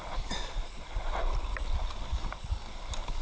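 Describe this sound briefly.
Water rippling and splashing around a small inflatable dinghy drifting down a shallow brook, with a heavy rumble of wind on the microphone. Scattered short clicks and knocks run through it.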